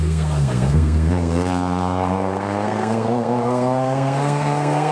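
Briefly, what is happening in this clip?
1994 Subaru Impreza rally car's flat-four boxer engine running hard at high revs, its pitch dropping sharply and climbing again several times.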